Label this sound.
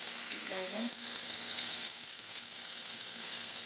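frying food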